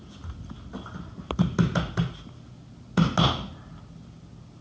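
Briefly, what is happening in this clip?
Irregular light taps and knocks on a hard floor in small clusters.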